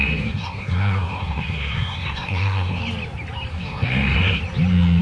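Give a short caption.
A recorded wildlife ambience: a layered chorus of animal calls.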